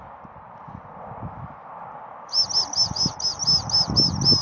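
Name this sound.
whistle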